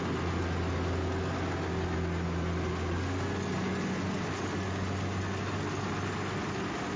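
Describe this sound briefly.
Kubota combine harvester's engine running steadily under load while cutting rice: a low engine hum under a broad, even hiss.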